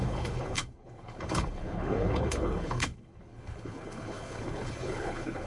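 Low rumble of a boat's engine and wind buffeting the microphone on open water, broken by several sharp knocks, the first about half a second in and another about two and a half seconds in.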